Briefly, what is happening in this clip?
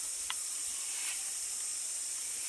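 Light, scattered clicks and taps of small metal parts being handled and fitted against a cast-iron vice, over a steady high hiss.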